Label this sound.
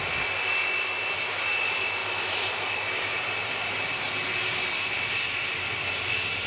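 jet engine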